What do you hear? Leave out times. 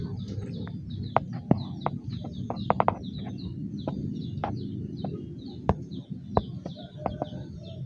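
Birds chirping and calling: a continuous rapid high chirring with a few short clearer calls, over a steady low rumble and scattered sharp clicks.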